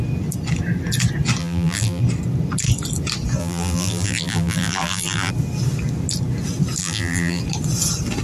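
A person chewing and crunching an Oreo sandwich cookie, with irregular crisp crunches in small clusters over a steady low hum.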